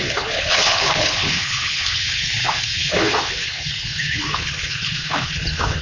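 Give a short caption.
Wet sunsunia (water clover) leaves sizzling in a hot wok over a wood fire: a steady hiss with a few small crackles.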